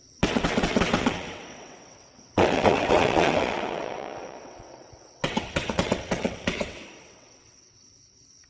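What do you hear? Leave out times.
Winda Fireworks' Presto Chango (P5538) consumer fireworks cake firing.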